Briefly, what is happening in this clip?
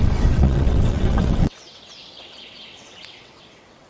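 Car driving over a bumpy dirt track, heard from inside the cabin: a steady low rumble with occasional knocks and rattles.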